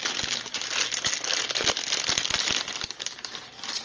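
Clear plastic packaging bag crinkling and rustling as it is handled and pulled open, with a string of small clicks and taps mixed in.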